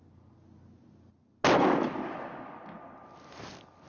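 A single rifle shot from a .308 Win Sako S20 Hunter firing a 150-grain copper load, about one and a half seconds in. The report starts suddenly and rings out over about two seconds, with a short sharper noise near the end.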